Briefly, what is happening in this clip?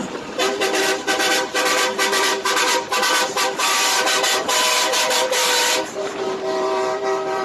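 Truck air horn sounding a chord of several notes.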